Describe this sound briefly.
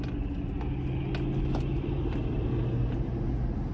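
Car engine and road noise heard inside the cabin while driving: a steady low drone whose pitch drifts slightly up and down.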